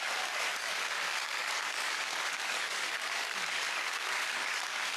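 Audience applauding steadily, a dense even patter of many hands clapping.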